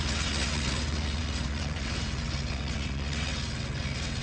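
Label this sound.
engine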